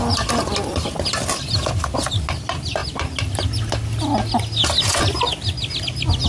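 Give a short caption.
Puppies eating from a metal basin: chewing, with many sharp clicks and taps of teeth and bones against the metal, and a hen clucking among them.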